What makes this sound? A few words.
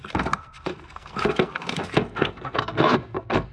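engine computer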